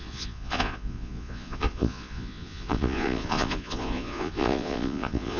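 Scattered sharp clicks and knocks, some with a brief ring, over a low hiss: a metal ladle stirring a steaming pot of buttermilk over a wood fire, with the crackle of the burning firewood.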